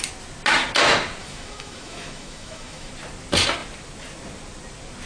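Hands handling macramé cords on the pinned work cushion: three short brushing sounds, two close together about half a second in, the second the loudest, and a weaker one near three and a half seconds in.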